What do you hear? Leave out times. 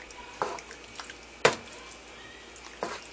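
A spoon stirring rigatoni through a thick, creamy Alfredo sauce in a pan.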